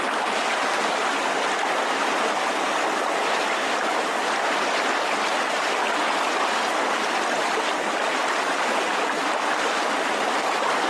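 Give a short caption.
Water lapping against a surface while rain falls: an even, unbroken wash of water noise with many small splashes.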